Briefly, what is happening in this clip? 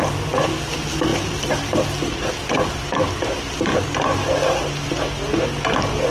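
Minced garlic sizzling in melted butter in a nonstick wok as it browns.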